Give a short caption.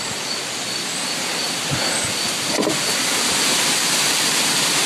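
Outdoor ambience.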